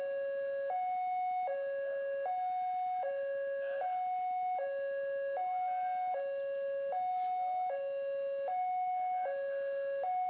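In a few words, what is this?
crossing alarm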